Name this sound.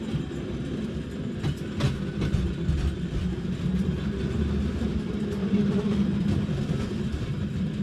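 tram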